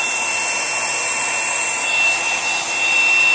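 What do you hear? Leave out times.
Handheld hair dryer running continuously with a steady high whine over its rushing air. It is held close to a canvas of wet acrylic paint, and its level swells and dips as it is moved.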